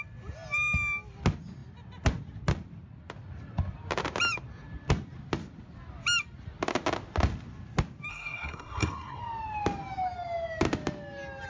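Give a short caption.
Fireworks going off in a string of sharp bangs and crackles.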